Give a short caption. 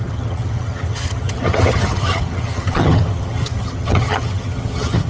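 A person climbs into a car's driver's seat.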